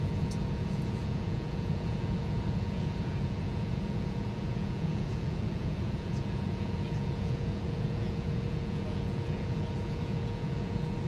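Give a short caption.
Airbus A320 cabin noise in flight: a steady, deep rushing drone of engines and airflow, with a constant mid-pitched hum running through it.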